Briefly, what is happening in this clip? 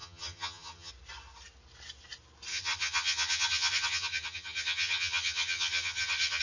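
Gloved hand rubbing and pressing hard over a glittered tumbler.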